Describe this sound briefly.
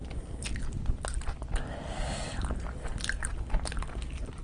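Close-miked eating sounds: a person chewing a mouthful of rice and mutton curry, with many irregular wet mouth clicks and lip smacks, and the hand squishing the rice and curry.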